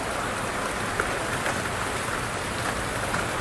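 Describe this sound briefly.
Steady rain falling, with a few faint ticks scattered through it.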